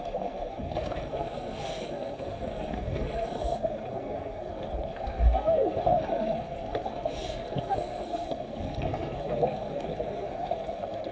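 Muffled underwater gurgling and bubbling, as heard by a submerged camera among scuba divers, with a single low thump about five seconds in.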